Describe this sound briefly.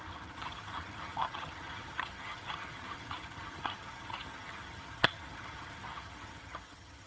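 Shears snipping through fabric seam layers: faint, irregular short snips over a steady low hum.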